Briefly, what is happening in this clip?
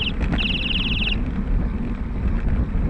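Wind buffeting the microphone over a steady low road rumble as wheels roll along asphalt at race speed.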